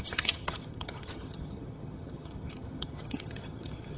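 Clear plastic wrap crinkling and tearing as it is pulled off a stack of trading cards, busiest in the first second, then fading to faint rustles and small clicks.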